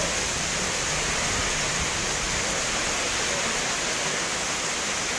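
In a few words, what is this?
rain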